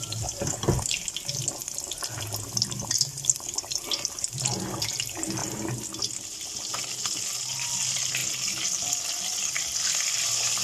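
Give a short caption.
Belyashi (meat-filled dough pies) deep-frying in hot oil in an aluminium kazan on medium heat: a steady sizzling hiss.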